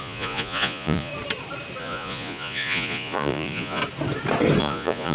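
Metal clicks and clinks from a screwdriver working at a refrigerator compressor's terminals. From about three seconds in come louder knocks and clatter as the compressor is gripped and handled for removal.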